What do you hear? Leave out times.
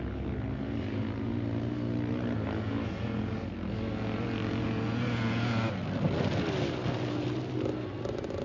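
Dirt bike engines revving as enduro riders ride past, the pitch rising and falling with the throttle.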